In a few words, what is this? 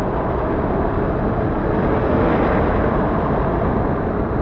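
wind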